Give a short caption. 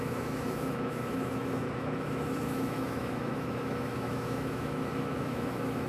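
Metal lathe running steadily with a constant whine of several fixed tones, while a strip of fine abrasive paper is held against the spinning workpiece to smooth its turned surface.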